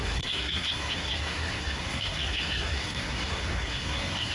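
Small animals chirping at night: short high chirps in little clusters, over a steady low rumble.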